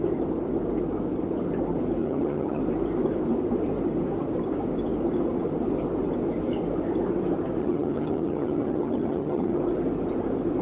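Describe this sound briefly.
Aquarium aeration bubbling and water flowing, a steady dense rush that never changes.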